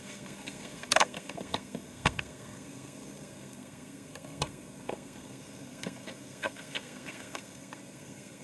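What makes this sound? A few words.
ticking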